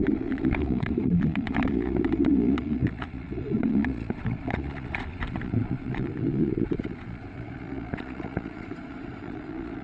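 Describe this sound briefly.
Muffled underwater water noise picked up by a snorkeler's camera: low sloshing and gurgling surges with scattered clicks and knocks.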